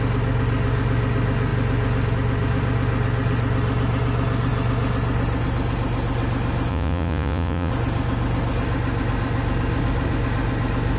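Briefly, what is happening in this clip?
Massey Ferguson 5610 tractor's diesel engine idling steadily while the tractor stands still, heard from inside the cab.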